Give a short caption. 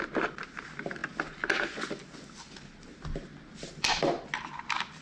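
A screwdriver and a plastic K2 Lil Kat snowboard binding being worked as the binding is unscrewed and lifted off the board: irregular clicks, knocks and scrapes.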